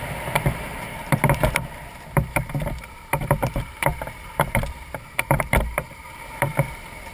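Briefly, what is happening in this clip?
BMW F650GS Dakar's single-cylinder engine running steadily at low speed on a rough dirt track.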